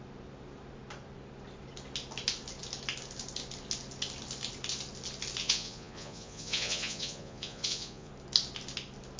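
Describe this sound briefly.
Milk pouring from a plastic gallon jug and splattering onto a tile floor in two long spells of irregular splashing.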